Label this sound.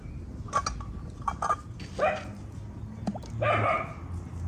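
dog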